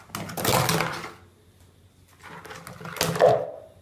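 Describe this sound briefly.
Green slime being tipped out of a plastic tub into a toilet bowl.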